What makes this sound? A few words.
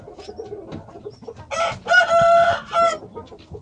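rooster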